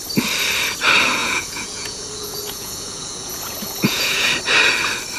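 Two heavy breaths, each an in-and-out pair of rushing air opening with a small click, about three and a half seconds apart, over a steady high chirring of insects.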